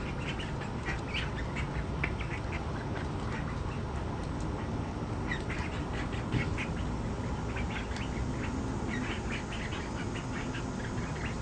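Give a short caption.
A flock of young ducks calling on and off with short, high-pitched calls.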